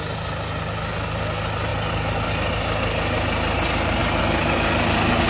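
Engine of a Toyota Coaster minibus stuck in deep snow, idling steadily and growing gradually louder.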